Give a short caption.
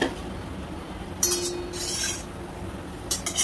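A stainless steel slotted spatula clinks and scrapes against a kadhai in several short bursts as fried bhajiyas are lifted out of the oil. A faint steady background noise runs underneath.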